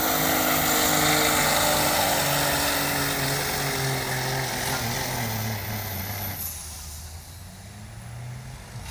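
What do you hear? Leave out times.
Semi truck's diesel engine at full throttle pulling the weight sled.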